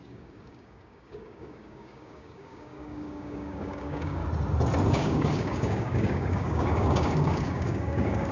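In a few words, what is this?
tram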